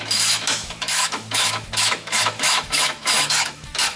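Hand ratchet wrench clicking in quick, evenly repeated strokes, about four a second, as bolts are backed out of a Polaris RZR rear hub.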